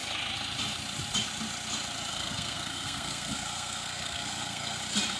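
Hindustan tractor's diesel engine running steadily as it pulls a sugar cane load along a dirt track, with a few short knocks.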